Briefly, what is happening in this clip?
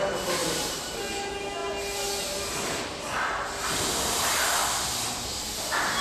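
Yokohama Minatomirai Railway Y500-series electric train pulling into a subway platform: its motor whine falls steadily in pitch as it slows.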